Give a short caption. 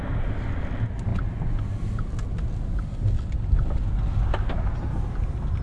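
Cabin road noise of a Mk5 Volkswagen Jetta driving: a steady low rumble with tyre hiss.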